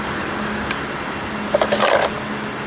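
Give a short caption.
Rustling and knocking as a small dog handles plastic sand toys at a plastic bucket.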